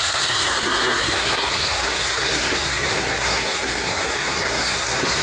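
Water pouring steadily from a pipe into a garden pond, a continuous splashing trickle that fades a little in the middle and swells again near the end.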